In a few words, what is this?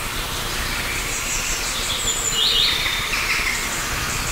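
ambience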